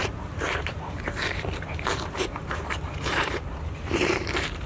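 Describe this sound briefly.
Close-up biting and chewing of a raw lettuce-leaf wrap filled with red onion, tomato and small fish.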